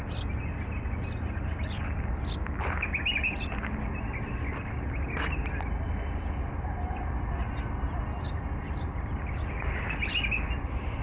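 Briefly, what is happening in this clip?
Small birds chirping.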